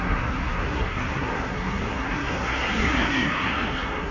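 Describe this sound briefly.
City street traffic.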